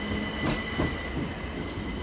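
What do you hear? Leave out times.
Electric multiple-unit passenger train moving along a station platform.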